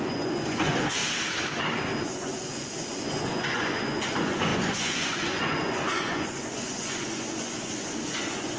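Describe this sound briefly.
Continuous din of forging presses and an industrial fan running in a hot forging shop.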